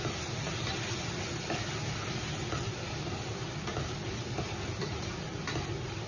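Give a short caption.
Onions and tomatoes sizzling as they fry in a stainless steel pot, with a metal spoon stirring and scraping against the pot and giving occasional sharp clicks.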